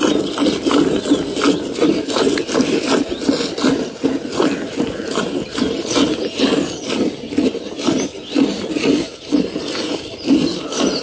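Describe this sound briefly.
Hand milking a cow into a steel pail.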